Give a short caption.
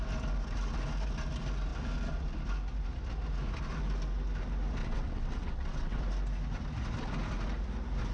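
Bobcat 463 skid steer's diesel engine running steadily while the machine drives and plows snow.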